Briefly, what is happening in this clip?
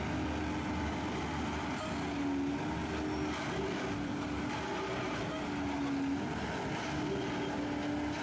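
Harsco 6700 SJ2 railway tamping machine at work: engine and hydraulics running in a steady loud din.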